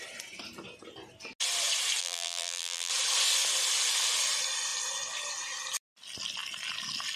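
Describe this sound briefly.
Marinated Rupchand (pomfret) fish pieces frying in hot oil in a wok.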